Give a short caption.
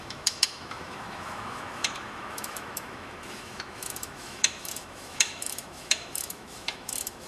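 Ratchet wrench clicking in short, irregular strokes as the oil fill plug of a transfer case is screwed in and tightened.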